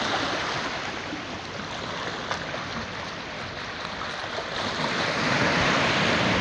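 Sea surf washing in over rocks and around the waders' legs in shallow water, a steady rush that grows louder over the last couple of seconds.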